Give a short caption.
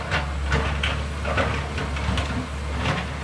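Diesel engine hum from a Komatsu PC188MR excavator and a Volvo FMX tipper truck, steady throughout. Over it come bursts of clattering and banging as rock blocks are dropped into the truck's steel tipper body.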